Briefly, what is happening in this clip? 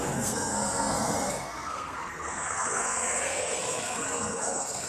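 City road traffic: cars, minibuses and buses running past on a busy multi-lane street, a steady wash of engine and tyre noise with a thin high hiss on top.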